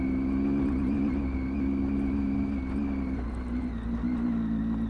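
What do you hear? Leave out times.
Triumph Tiger 800 XCx's three-cylinder engine running as the motorcycle rides a dirt road. The note holds steady.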